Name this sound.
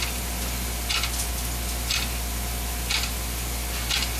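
clock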